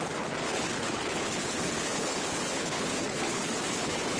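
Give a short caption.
Steady rushing noise of a vehicle driving on a dirt road, with wind blowing over the microphone.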